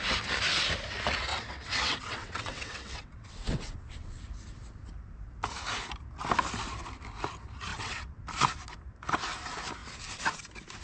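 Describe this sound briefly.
Cardboard packaging handled by hand: box flaps opened and an inner cardboard tray slid out and unfolded, with irregular rustling and scraping and small knocks.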